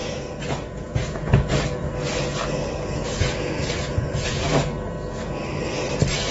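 Spoon stirring flour and liquid into a stiff dough in a bowl: soft scraping with scattered light knocks of the spoon against the bowl every second or so.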